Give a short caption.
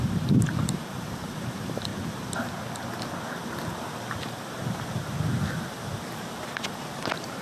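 Wind buffeting a phone's microphone.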